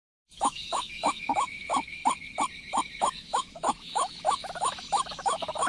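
Loud, rapidly repeated calls of a white-breasted waterhen (ruak-ruak), about three a second, starting suddenly half a second in, over a steady high buzz.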